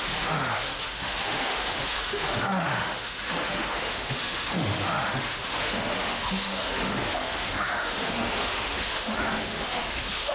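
Splashing and sloshing of a person moving upstream through a flooded river, over a steady rush of flowing water.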